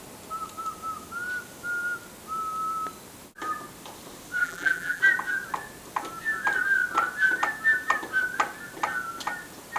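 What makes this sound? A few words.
whistling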